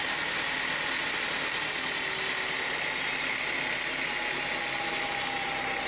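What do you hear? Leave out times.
Band sawmill running, its band blade sawing lengthwise through a teak log: a steady mechanical whine with a constant high tone.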